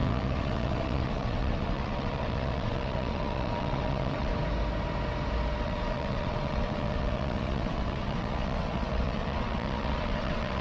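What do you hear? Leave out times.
Fendt 828 Vario tractor's 6.1-litre six-cylinder diesel engine idling steadily.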